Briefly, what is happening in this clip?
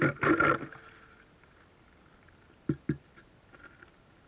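Hand ice auger drilling a hole through lake ice.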